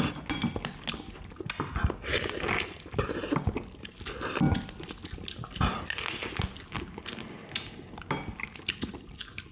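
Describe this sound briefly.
Utensils clinking against ceramic bowls and plates at a meal of soy-sauce marinated crab (ganjang gejang), along with the crab being pulled apart by gloved hands.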